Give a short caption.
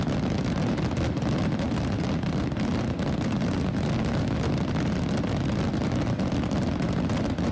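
A huge barrage of fireworks rockets (voladores) bursting without pause, so dense that the bangs run together into one continuous, loud rumble with crackling on top.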